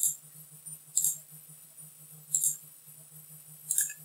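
Computer mouse clicking: four faint, sharp clicks roughly a second apart, each a quick press-and-release pair, over a faint steady low hum.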